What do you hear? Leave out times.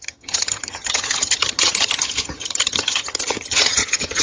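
A shiny 2020-21 Metal Universe hockey card pack wrapper being torn open and crinkled by hand, a dense, irregular crackle.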